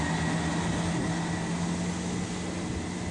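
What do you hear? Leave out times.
Class 158 diesel multiple unit pulling away from a station.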